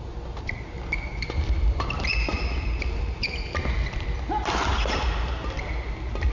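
Badminton doubles rally: a series of sharp racket hits on the shuttlecock, with short high squeaks of shoes on the court floor. The loudest hit comes a little under four and a half seconds in.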